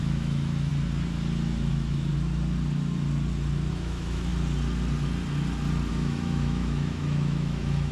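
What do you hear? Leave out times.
Small gasoline engine of a walk-behind lawn machine running steadily at constant speed.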